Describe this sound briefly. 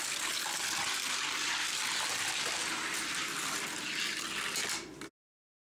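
Die-cast toy cars rolling down a gravity race track: a steady rushing hiss of wheels running on the track.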